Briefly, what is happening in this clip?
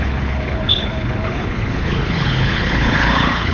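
Street traffic: the engines of passing cars, a tuk-tuk and a motorbike over a steady low rumble.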